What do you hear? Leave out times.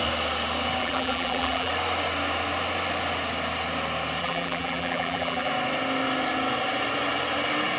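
Dump truck's reversing alarm beeping steadily at one high pitch over its diesel engine.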